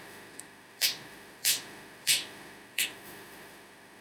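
Four sharp clicks, evenly spaced about two-thirds of a second apart, each with a short fading tail.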